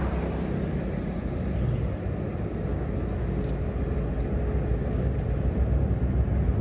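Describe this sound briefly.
BMW G310RR's single-cylinder engine running through an aftermarket exhaust with its dB killer still fitted, the revs rising and falling several times.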